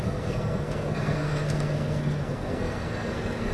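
Tour coach running along the road, engine and road rumble heard from inside the cabin, with a steady low engine tone through the first half. A brief louder rush sounds near the end.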